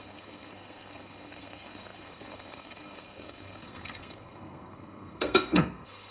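Steady watery hiss of liquid being poured into a pan of chopped onion, ending about three and a half seconds in; then a glass pan lid clinks against the pan three times in quick succession, the loudest sound.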